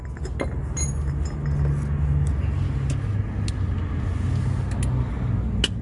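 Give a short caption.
Scattered metallic clinks and knocks of hand tools, a socket wrench and loose sockets, against each other and the car's underside during an oil change.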